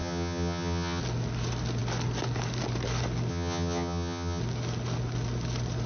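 Aluminium foil crinkling softly under hands pressing raw burger patties flat, with a small sharp click about two and a half seconds in, over a steady low hum.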